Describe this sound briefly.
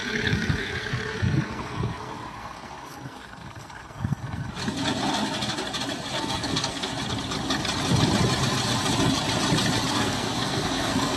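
Tractor engine running as it drives a tractor-mounted reaper-binder cutting standing wheat, with the machine's mechanical rattle.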